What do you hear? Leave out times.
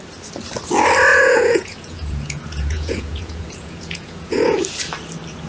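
Cats meowing several times in short calls.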